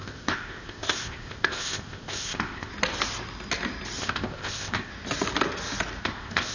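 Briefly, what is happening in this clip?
Top labeling machine running.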